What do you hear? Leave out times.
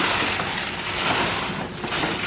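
Tissue paper and a paper gift bag rustling and crinkling as gifts are pulled out of the bag, with a few sharp crackles.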